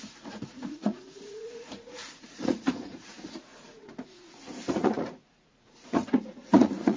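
Black IKEA TJENA cardboard box being handled and turned over: rubbing and scraping of stiff cardboard with light knocks, and a cluster of louder knocks about two-thirds of the way through.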